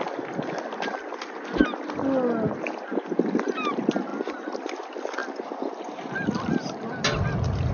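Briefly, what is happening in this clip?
Birds calling on and off, many short calls from several birds.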